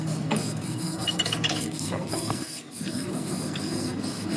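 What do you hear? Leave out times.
Aerosol spray can hissing in short spurts.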